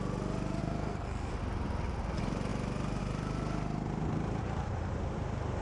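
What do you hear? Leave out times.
Go-kart's small petrol engine running under throttle, its pitch climbing again and again as the kart accelerates out of corners and dropping back, over a heavy low rumble of wind and vibration on the onboard microphone.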